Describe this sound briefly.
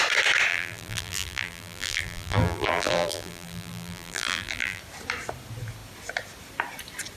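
Candy packaging being handled and opened: foil and plastic wrappers crinkling in several short bursts.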